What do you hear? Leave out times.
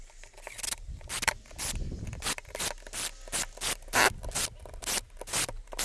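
Screws being set into the metal flange of a roof vent: small metallic clicks and scrapes.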